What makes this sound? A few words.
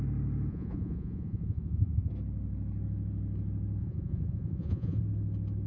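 truck engine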